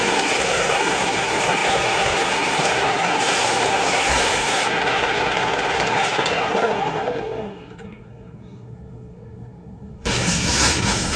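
Small metal lathe running steadily with the differential's pinion flange chucked, while 600-grit sandpaper with WD-40 is held against the flange's seal surface to polish it. The lathe is switched off and winds down about seven and a half seconds in. After a brief near-silent gap, a steady hum starts again abruptly near the end.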